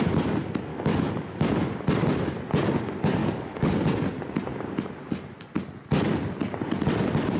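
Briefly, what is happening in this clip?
A 100-shot, 30 mm fireworks cake (Corolla Blue) firing in rapid succession: launch thumps and bursts follow one another without a break.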